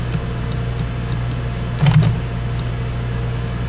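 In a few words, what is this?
computer mouse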